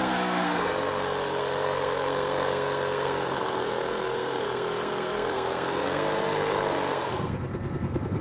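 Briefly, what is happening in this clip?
Toyan FS-V800 28cc nitro four-stroke V8 model engine.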